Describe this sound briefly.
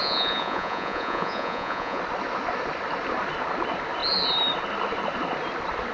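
Mountain stream running steadily.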